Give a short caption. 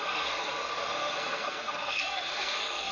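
Onboard sound of a racing go-kart running on an indoor track, its motor note rising and falling with the throttle through the corners.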